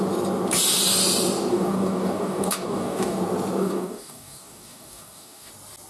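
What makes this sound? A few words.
welding arc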